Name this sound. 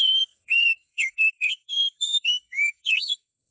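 magpie-robin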